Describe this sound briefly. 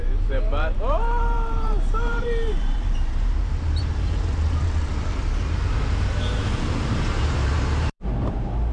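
Inside a moving sleeper bus: a steady low rumble of the engine and road.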